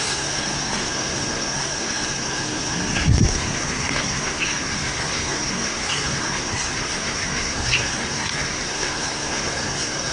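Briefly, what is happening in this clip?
Steady insect chorus of crickets trilling.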